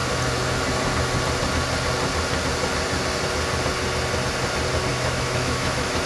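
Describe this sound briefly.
Flsun i3 3D printer running a print: a steady whir of its cooling fans with the hum and whine of its stepper motors, the low hum coming and going as the print head moves.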